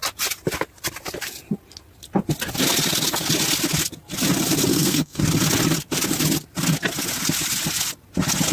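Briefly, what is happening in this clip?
An epoxy resin ring rubbed by hand on black sandpaper, making a gritty scraping in runs of strokes broken by short pauses.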